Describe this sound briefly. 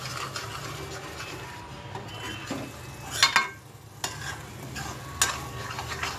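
Steel spoon stirring and scraping egg and minced mutton around a metal kadai, with a frying sizzle underneath.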